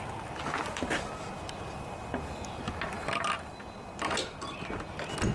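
Clicks, knocks and scrapes of a wooden fence gate being unlatched and swung open, with a heavier knock near the end.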